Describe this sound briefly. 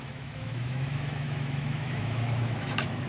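Toyota FJ Cruiser's 4.0-litre V6 running at low, steady revs while crawling over boulders, getting louder as it climbs closer, with a few short high squeals over it.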